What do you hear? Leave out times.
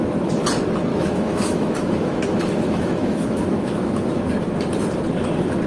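Eating with bare hands from steel plates: fingers mixing watery rice.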